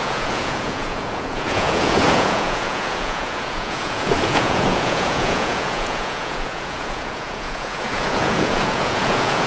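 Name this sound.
ocean waves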